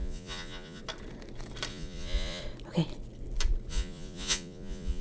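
Small metal jewelry charms and findings clinking together in the hands, a scatter of light irregular clicks and jingles.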